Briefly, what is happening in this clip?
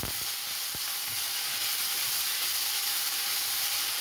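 Chopped onion sizzling steadily in hot oil in a stainless-steel frying pan as it is stirred with a wooden spoon, sautéing until golden. A few light knocks of the spoon against the pan.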